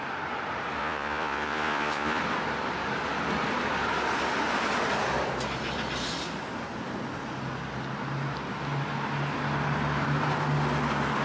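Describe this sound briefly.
Street traffic: cars driving past one after another, each passing swelling and fading.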